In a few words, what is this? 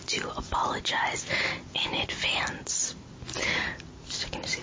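latex gloves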